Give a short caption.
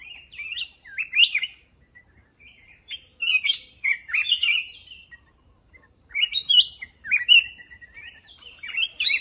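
Black-crested bulbul singing.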